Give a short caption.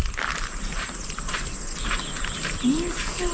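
Footsteps crunching on a gravel and stone path, in irregular steps.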